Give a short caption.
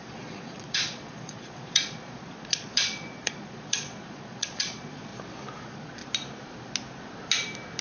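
Small metal tools and carburettor parts being handled on a workbench.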